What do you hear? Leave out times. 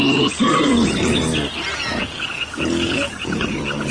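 A wild animal calling again and again in short, low calls, over a steady high-pitched trill.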